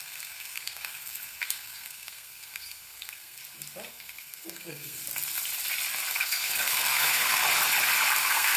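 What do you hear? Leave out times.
Raw nendran banana slices deep-frying in hot oil in a kadai: a few metal clinks.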